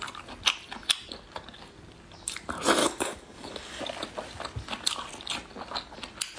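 Close-miked chewing of springy meat: wet mouth clicks and small crunchy crackles, with one louder chewing sound about two and a half seconds in.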